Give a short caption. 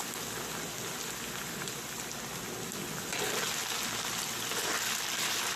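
Diced potatoes frying in oil in a non-stick pan, a steady sizzle throughout.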